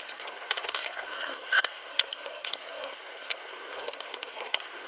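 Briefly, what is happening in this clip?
Scattered small clicks, taps and rustling from hands fitting a new fuel line onto the carburetor of an ATV engine.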